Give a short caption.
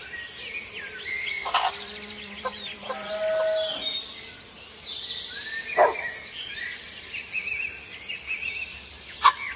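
Rural morning ambience: a steady high insect drone with birds chirping and calling throughout.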